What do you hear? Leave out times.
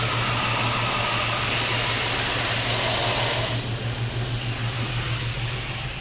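Belanger Saber SL1 touchless car wash working over a car, heard from inside the car: a steady low hum throughout.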